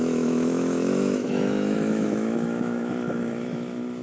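Bajaj CT100 motorcycle's small single-cylinder engine labouring up a steep climb in first gear, a steady drone that slowly fades as the bike moves away.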